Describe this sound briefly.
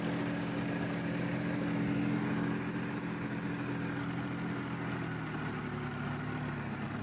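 Sonalika DI-50 RX tractor's diesel engine running steadily as the tractor pulls through deep paddy-field mud.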